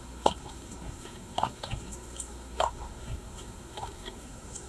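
Sulcata tortoise biting and chewing strawberry and kale leaves: faint, irregular crunching clicks of its beak, about two a second, the strongest near the middle.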